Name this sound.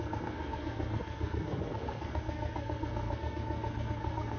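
diesel engine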